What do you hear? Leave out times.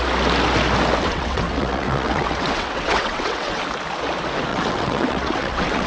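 Gentle sea waves lapping and washing on the shore, faint and continuous.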